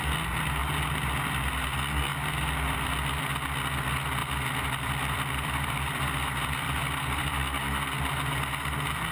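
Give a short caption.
Gaui 500X quadcopter's brushless electric motors and propellers running steadily in flight, heard close up from a camera mounted on its frame, as a steady hum made of several held tones.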